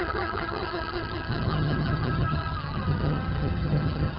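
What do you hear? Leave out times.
Radio-controlled model speedboat running laps at speed, its motor giving a high, buzzing whine that rises and falls in pitch as it accelerates and turns.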